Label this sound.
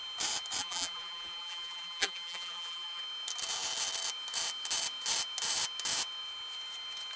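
welder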